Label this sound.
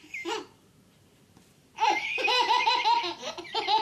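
baby laughter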